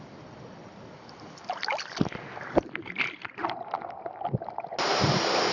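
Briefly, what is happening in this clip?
Kayak running a low river rapid.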